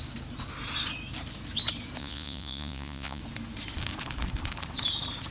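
Wood fire crackling with scattered sharp clicks and pops under a pot at the boil, over a steady low background noise. Several short, high bird chirps come through it, a group about a second in and another near the end.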